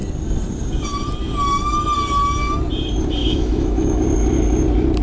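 Sport motorcycle engine running under way with heavy wind noise as the bike rides along. About a second in, a horn sounds steadily for nearly two seconds, followed by two short, higher beeps.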